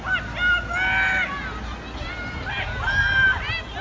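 Many short, high-pitched calls, overlapping and repeated throughout, each rising sharply at the start and then holding one pitch.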